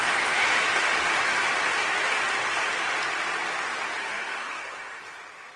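Audience applause, steady at first and then fading out over the last couple of seconds.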